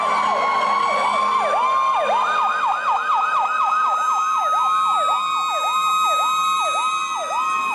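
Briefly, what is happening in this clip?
Several emergency-vehicle sirens sounding at once from passing fire engines and ambulances.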